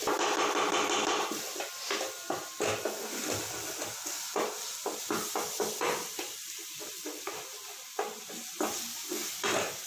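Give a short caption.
A masala of ginger-garlic paste, tomato and spice powders sizzles steadily as it fries in oil in a non-stick kadai, before the chicken is added. A wooden spatula stirs and scrapes it against the pan with frequent clicks and knocks.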